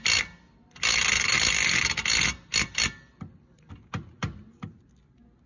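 Impact wrench on a long socket extension hammering at a mower wheel's centre hub bolt: two short bursts, then one long burst of rapid hammering lasting about a second and a half, then three quick blips, with faint clicks after.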